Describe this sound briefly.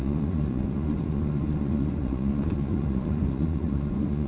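Jet airliner's engines and rushing air heard from inside the cabin during the climb after take-off: a steady, loud low rumble.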